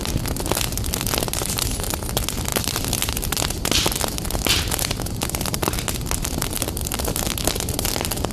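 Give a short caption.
Crackling fire: a steady scatter of irregular pops and snaps over a low hiss, with a few sharper pops.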